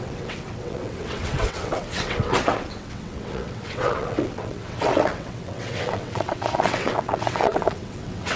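Footsteps with irregular knocks and scrapes of debris underfoot, growing busier about five and a half seconds in.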